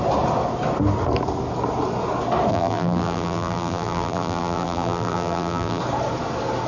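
A few light knocks and clicks in the first three seconds, then a steady background hiss.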